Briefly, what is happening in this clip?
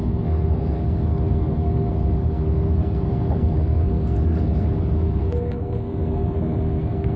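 Turboprop airliner's engines and propellers running at low power, heard from inside the cabin: a steady drone with a constant hum that doesn't change in pitch.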